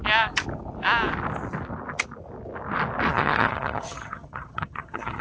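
Two short bursts of high-pitched laughter near the start, with a few sharp clicks in between and noisy, breathy stretches later on.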